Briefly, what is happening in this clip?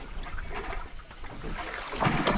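Sea water slapping and sloshing against the hull of a small drifting boat, with wind rumbling on the microphone.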